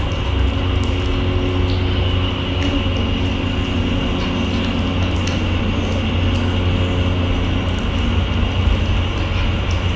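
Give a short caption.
Pomeranian puppy chewing a dried rabbit-ear treat: scattered small crunches and clicks of teeth on the tough ear, over a steady low hum.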